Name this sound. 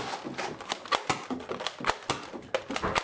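clicking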